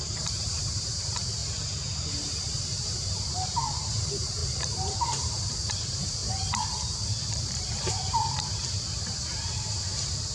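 Steady high insect chorus over a low rumble, with a few short soft chirps and two sharp clicks, one about six seconds in and one about eleven.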